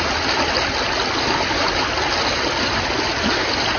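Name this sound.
river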